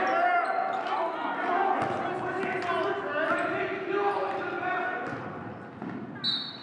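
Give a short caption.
A basketball bouncing again and again on a gym floor, sharp knocks echoing in a large hall, under indistinct voices of players and spectators.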